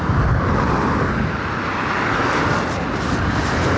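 A car passing close by on the road, its tyre and engine noise swelling to a peak around the middle and fading toward the end.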